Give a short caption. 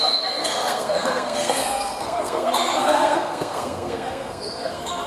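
Busy sports hall: many voices chattering at once in a large echoing room, with short high squeaks of sneakers on the wooden floor several times and scattered knocks from play on the courts.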